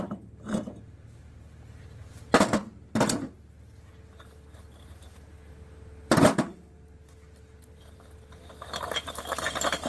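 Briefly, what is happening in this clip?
Dishes and utensils clinking and knocking.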